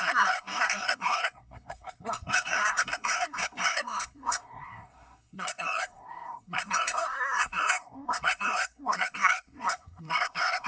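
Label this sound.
goose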